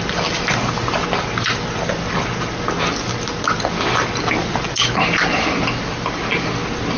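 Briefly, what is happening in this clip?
Close-up chewing and biting of fried chicken wings, with sharp wet mouth smacks and clicks at irregular moments.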